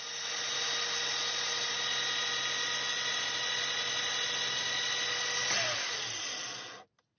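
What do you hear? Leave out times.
Electric drill clamped in a bench vise, spinning a rusty bicycle wheel axle held in its chuck.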